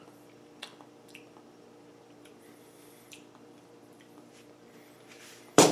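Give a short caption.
Short, sharp clatters of a metal spoon and a glass hot-sauce bottle being handled.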